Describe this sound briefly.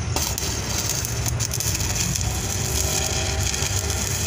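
Electric arc welding on the iron twist lock of a container chassis.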